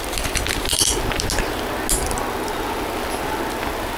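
Chocolate bar wrapper crinkling and crackling in short bursts as it is handled and unwrapped, busiest about a second in, then dying away to an occasional faint click.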